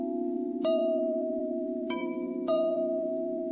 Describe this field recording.
On your way at Hoscheid Klangwanderweg - sentier sonore, in the forest you can find this sound object by Michael Bradke entitled Röhrenglockenreihe. Its an instrument consisting of a group of steel tube hanging in a wooden frame, that can be played with a rubber ball sticks. Hoscheid, Klangobjekt, Röhrenglocken, Auf dem Klangwanderweg von Hoscheid. Im Wald findest du dieses Klangobjekt von Michael Bradke mit dem Titel Röhrenglockenreihe. Es ist ein Instrument, das aus einer Gruppe von gestimmten Stahlröhren besteht, die in einem hölzernen Rahmen hängen und wird mit einem Gummistock gespielt. Mehr Informationen über den Klangwanderweg von Hoscheid finden Sie unter: Hoscheid, élément sonore, tuyaux sonnants, Cet objet de Michael Bradke intitulé les Tuyaux Sonnants se trouve sur le Sentier Sonore de Hoscheid, dans la forêt. C’est un instrument composé d’un groupe de tubes en acier suspendus dans un cadre en bois sur lequel on joue avec des petits marteaux en caoutchouc.